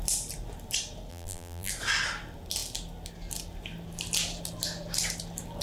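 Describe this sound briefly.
Boiled shrimp shell being peeled apart by hand: an irregular run of sharp crackles and snaps as the shell cracks and pulls away.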